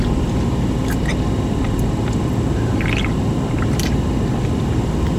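A person chewing a protein bar, with small wet mouth clicks, and a short sip from a drink can about three seconds in, over a steady low hum inside a car.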